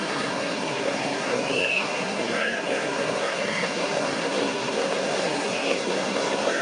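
Steady beach ambience of surf wash, with faint short high chirps or voices scattered through it.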